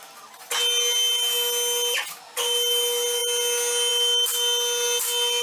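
Two-post car lift's electric hydraulic pump running with a steady high whine as it raises the car, starting about a second in, pausing briefly, then running on. From about halfway through, the lift's safety locks click past their notches roughly every three-quarters of a second.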